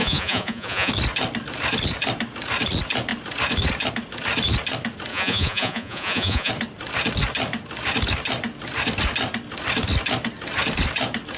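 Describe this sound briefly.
Senfeng FLK120 face mask making machine running in production.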